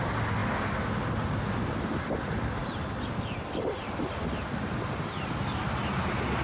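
Road traffic going past, a steady rushing noise with a vehicle's engine growing louder near the end. Faint bird chirps and a couple of small knocks come through in the middle.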